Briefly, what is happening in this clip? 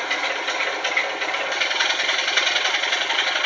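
Model Class 27 locomotive's DCC sound decoder playing a recorded Sulzer six-cylinder diesel engine through a small on-board speaker, thin and without deep bass, mixed with the rattle of model wagon wheels on the track.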